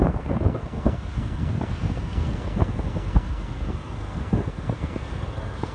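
Wind buffeting the microphone of a moving motorcycle, a low, fluttering rumble mixed with the bike's road noise, easing slightly in the second half.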